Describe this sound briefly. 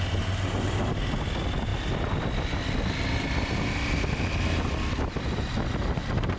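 KTM 890 Adventure's parallel-twin engine running on the move, its pitch rising and falling with the throttle, over a steady rushing noise.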